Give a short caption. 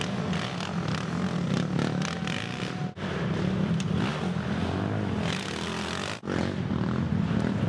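Racing ATV (quad) engines revving hard and rising and falling in pitch as riders power through mud and up the trail. The sound cuts out for an instant a few times.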